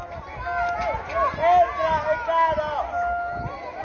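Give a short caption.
Many young voices shouting and calling out together across an outdoor handball court.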